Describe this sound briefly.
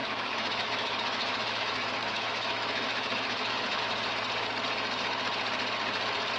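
Universal milling machine running.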